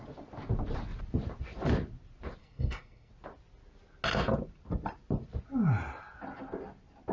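Irregular knocks and clicks of a screwdriver and hands working on a caravan's roof-hatch frame while screws are taken out, with one louder thunk about four seconds in.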